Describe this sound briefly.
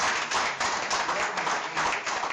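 Audience applauding.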